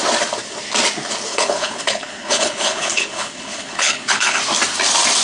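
A small cardboard shipping box being opened by hand, with its paper packing crinkling and rustling. Sharp taps and scrapes come now and then, and the rustling grows denser near the end.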